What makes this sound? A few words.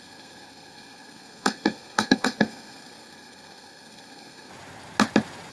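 computer mouse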